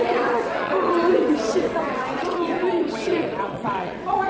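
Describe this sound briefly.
Crowd chatter: many people talking over one another in a busy room.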